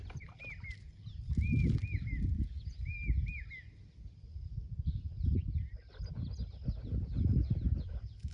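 Birds calling, one repeating an arched whistled note in twos and threes, with scattered higher chirps from others, over a low, uneven rumble.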